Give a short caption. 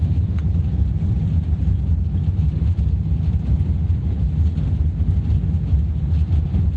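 Steady low rumble inside the cabin of an Airbus A380 rolling along the runway on its landing roll, with no distinct knocks or changes.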